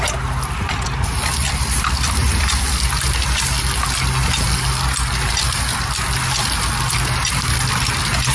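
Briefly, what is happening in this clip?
Red hand pitcher pump on a freshly driven sandpoint well being worked by its handle, with repeated metallic clanks and knocks from the handle and plunger.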